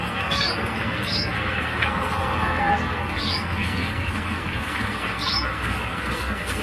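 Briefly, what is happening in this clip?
A small bird chirping.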